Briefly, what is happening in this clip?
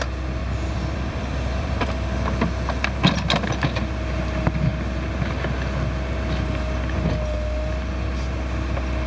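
Case 580L Turbo backhoe digging: the diesel engine runs steadily under load beneath a steady whine that wavers slightly as the boom and bucket move. Sharp clanks and scrapes of the steel bucket in the clay and spoil come now and then.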